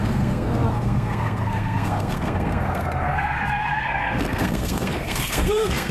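Turbocharged flat-four engine of a 2004 Subaru Forester XT accelerating hard, as heard through a dashcam. About four seconds in, a loud rushing noise of tyres skidding as the car loses control takes over.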